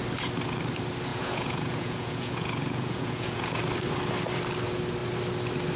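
Domestic cat purring steadily close to the microphone, with a few faint small clicks.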